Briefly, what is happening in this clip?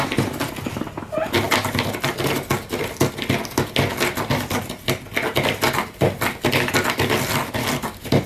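A cat clawing a corrugated-cardboard scratcher.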